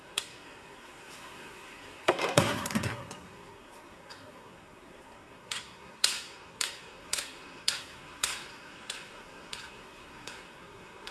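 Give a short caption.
A blender jug and a long spoon knocking and clinking against a tall drinking glass while a blended iced drink is poured and finished.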